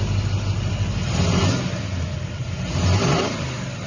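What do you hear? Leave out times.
A 1967 Pontiac GTO's 400 cubic-inch V8 idling steadily.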